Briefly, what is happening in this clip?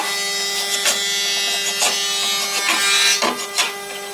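A power tool motor spins up and runs at a steady pitch, stops briefly and spins up again.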